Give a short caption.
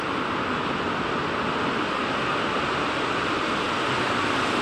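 Vehicle approaching through a road tunnel.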